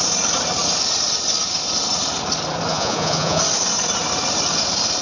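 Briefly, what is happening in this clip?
Homemade engine-driven table circular saw running steadily while its blade rips lamtoro (leucaena) wood into boards.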